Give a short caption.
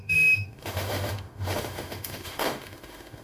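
Handheld voltage tester beeping at outlet wiring: a single short beep.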